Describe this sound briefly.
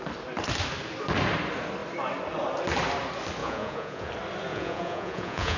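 Nohejbal ball being kicked and bouncing on a wooden sports-hall floor during a rally: about six sharp thuds, each ringing on in the large hall, with players' voices.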